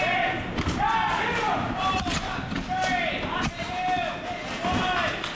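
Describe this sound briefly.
Voices calling out repeatedly in a large indoor hall.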